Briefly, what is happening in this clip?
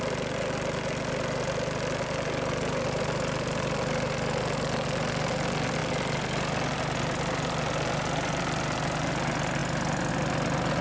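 Rotakt walk-behind sickle bar mower's small petrol engine running steadily as the mower cuts through tall grass.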